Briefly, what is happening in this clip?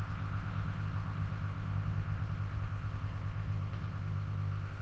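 The engine of a McKeen motor car running steadily, a low even hum, as the railcar moves slowly along the track, with a faint high whine.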